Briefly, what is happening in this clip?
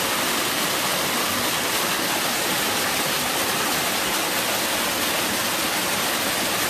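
A small sloping mountain-stream waterfall pouring down a rock chute between boulders: a steady, unbroken rush of falling water, mostly hiss with little deep rumble.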